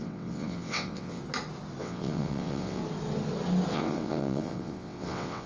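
Hitachi six-passenger elevator: two sharp clicks a little over half a second apart, then the car's sliding doors run with a rumble and a low hum that swells about three and a half seconds in and dies away.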